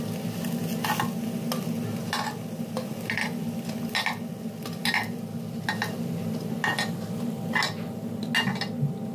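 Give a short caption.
A metal spoon clicking and scraping against an appe pan as rava appe are turned and lifted out of its cups.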